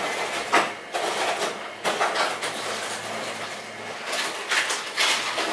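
Brief rustling, sticky swishes repeating every second or so as a rope of pulled sugar candy is stretched and drawn over a wooden peg by hand.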